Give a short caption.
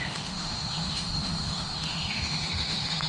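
Songbirds singing.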